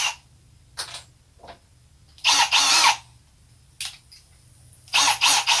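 Cordless drill run in a string of short trigger bursts: several brief ones, a longer run of about two-thirds of a second in the middle, and three quick bursts close together near the end.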